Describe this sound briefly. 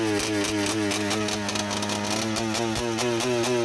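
Enduro motorcycle engine running under throttle.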